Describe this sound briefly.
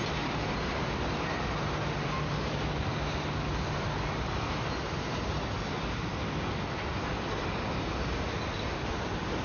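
Freight cars rolling steadily over a steel railway trestle: a constant low rumble of wheels on rail, with a couple of brief sharp clanks.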